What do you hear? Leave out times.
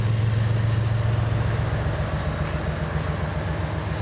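GE Evolution-series (GEVO) diesel locomotive running loud as a mid-train distributed power unit.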